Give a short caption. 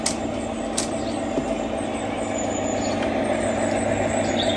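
LGB G-scale garden railway train running on outdoor track: a steady motor and gear hum that swells a little as it passes.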